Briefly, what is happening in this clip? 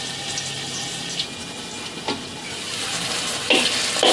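Sliced onions sizzling in hot oil in a metal wok, with a spatula repeatedly scraping and clacking against the wok as they are stirred.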